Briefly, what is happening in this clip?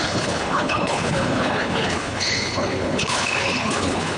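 Badminton rackets striking a shuttlecock in a rally.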